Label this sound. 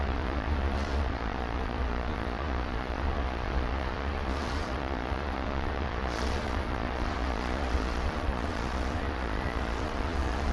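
ventilation fan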